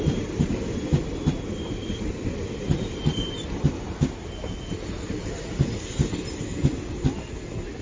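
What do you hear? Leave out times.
ICF passenger coaches rolling past on the rails of an arriving express, wheels clattering over the rail joints in a steady run of sharp clicks.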